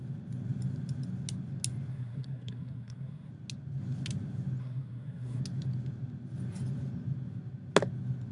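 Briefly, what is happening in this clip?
Plastic clicking and clattering of Lego pieces as a Lego butterfly knife's handles are flipped.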